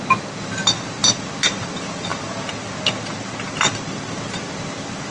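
Light metallic clicks and taps from starter-motor parts being handled and fitted together: the armature with its Bendix drive going into the drive-end housing. About six short clicks spread out, the loudest about two-thirds of the way through, a couple with a brief ring.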